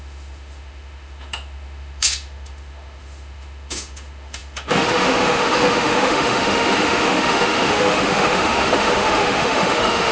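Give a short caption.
Scattered clicks, knocks and rattles of coffee gear being handled on a counter.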